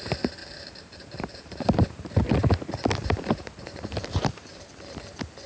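Handling noise: a run of irregular light knocks and taps as hands move equipment on a wooden table, the sharpest about two, three and four and a half seconds in.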